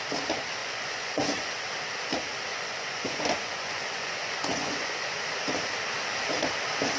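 Wooden spatula scraping and knocking against a metal wok as sugar-coated candied ginger is tossed to dry the sugar, in irregular strokes about once a second, one sharper knock about one and a half seconds in. Under it a steady hiss of heavy rain.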